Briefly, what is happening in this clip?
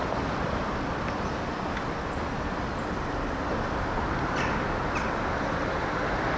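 Street ambience: a steady hum of traffic.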